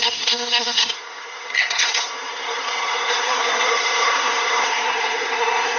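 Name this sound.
welding arc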